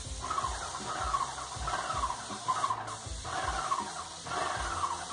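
Graco Magnum LTS 15 airless paint sprayer running under load while spraying: its piston pump whines up and down with each stroke, about twice a second, with low knocks in time and a steady hiss of paint atomising from the gun tip.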